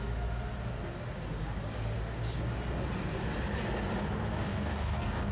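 Low, steady engine hum, slowly growing a little louder, with a single sharp click about two and a half seconds in.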